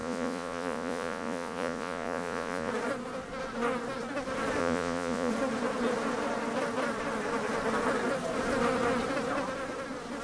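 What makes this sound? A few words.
buzz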